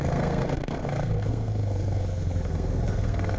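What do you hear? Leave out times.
Royal Enfield Classic 350's 349 cc single-cylinder engine running as the bike is ridden, its pitch dropping and rising several times with throttle and gear changes.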